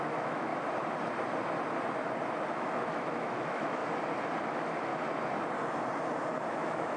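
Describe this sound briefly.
Steady rushing cabin noise of an airliner in flight, engine and airflow noise heard from inside the cabin, unchanging throughout.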